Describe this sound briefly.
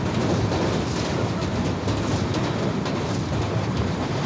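Passenger train running across a river bridge, heard from an open door: a loud, steady rumble and clatter of the wheels on the bridge, with wind buffeting the microphone.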